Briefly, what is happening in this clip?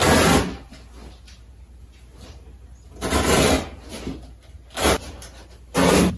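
Old wall-to-wall carpet being pulled up off the floor.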